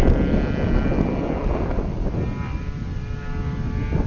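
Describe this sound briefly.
Engine and propeller of a large radio-controlled scale de Havilland Beaver model in flight, heard from the ground, its pitch shifting up and down as it flies its circuit. Wind rumbles on the microphone underneath.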